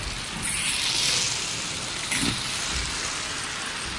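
Many small steel slingshot balls rolling and clattering over a wooden gym floor, a dense rain-like patter with a louder swell about a second in and a single sharp click a little past two seconds.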